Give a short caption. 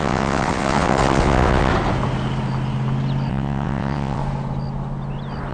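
Outdoor road ambience: vehicles passing, heard as two slow swells of road noise with a low engine hum.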